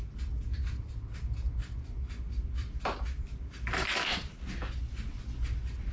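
A spoon stirring royal icing in a bowl: quick regular taps and scrapes against the bowl, about four a second, as warm water is worked into the sugar icing to bring it to consistency. About four seconds in there is one louder, longer scrape. A low steady hum runs underneath.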